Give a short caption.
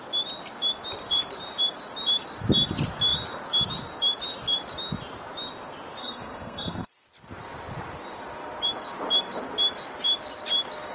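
Tits singing and calling.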